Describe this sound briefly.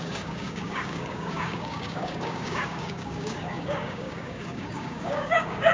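A dog barking in short, sharp yips.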